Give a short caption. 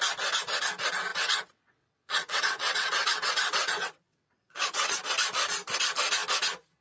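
A steel hand file rasping across the teeth of a hand saw clamped in a vise, sharpening them.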